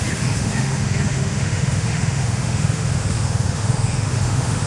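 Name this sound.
vehicle engine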